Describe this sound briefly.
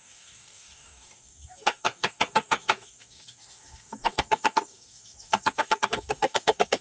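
Two-stroke chainsaw sputtering in three short bursts of rapid pops.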